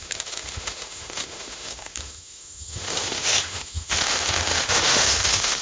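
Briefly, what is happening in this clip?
Dry fallen leaves crackling and rustling as a gloved hand pushes through the leaf litter around a mushroom.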